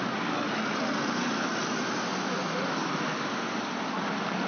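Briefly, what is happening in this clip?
Street traffic: motor scooters and cars running along the road in a steady hum.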